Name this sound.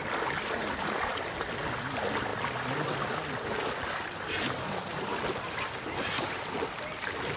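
river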